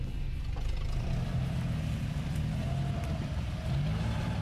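Off-road motorcycle engine running under load, its revs falling and rising as the throttle is worked, with a clear rise about three and a half seconds in.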